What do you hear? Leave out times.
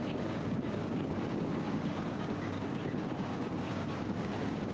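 Motorcycle running steadily at road speed, its engine drone mixed with wind noise on the microphone.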